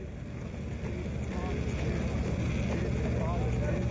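A low, steady rumble that swells over the first two seconds, with faint, distant voices over it.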